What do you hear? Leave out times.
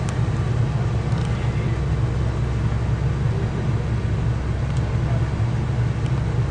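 Class C motorhome's engine running steadily, heard from inside the cab as a constant low rumble.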